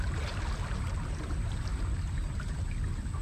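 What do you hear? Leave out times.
Waterside outdoor ambience: a steady low rumble, like wind on the microphone, with faint water sounds and scattered light ticks and rustles from the angler's handling of his fishing rod and reel.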